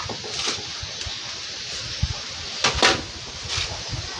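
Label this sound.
bamboo poles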